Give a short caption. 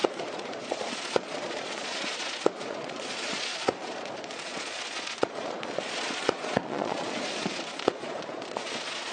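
Consumer aerial fireworks going off in quick succession.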